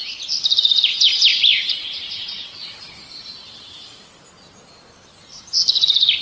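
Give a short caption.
A small bird singing.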